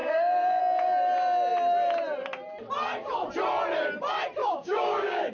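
Excited people yelling in celebration: a long held shout lasting about three seconds, then a run of short excited shouts.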